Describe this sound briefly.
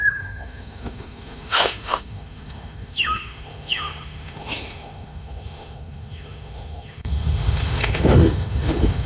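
Insect chorus in the forest.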